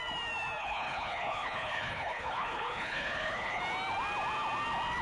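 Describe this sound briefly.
Sirens of a convoy of fire engines approaching: several slow rising-and-falling wails overlap.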